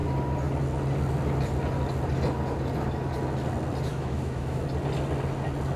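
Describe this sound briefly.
Heavy diesel engines of working tracked excavators and a dump truck, a loud steady low drone.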